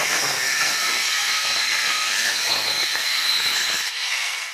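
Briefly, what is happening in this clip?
Angle grinder with an abrasive disc cutting into the steel of an old rusty axe head: a steady high whine over a harsh grinding hiss.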